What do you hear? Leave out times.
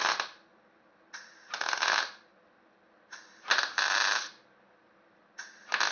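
MIG welder crackling through a series of short weld runs on thin car-body steel, laid to reinforce a cracked bump stop bracket.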